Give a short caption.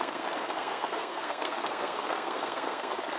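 Steady rain falling, an even hiss.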